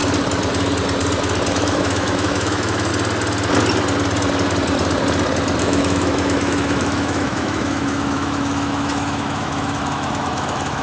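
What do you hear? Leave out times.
Ryobi self-propelled four-stroke petrol lawn mower engine being started.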